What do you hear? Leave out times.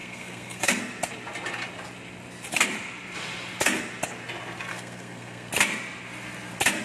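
Automatic vertical pouch-packing machine running and cycling through bags.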